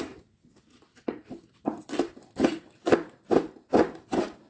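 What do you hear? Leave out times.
Kitchen knife cutting vegetables on a wooden cutting board.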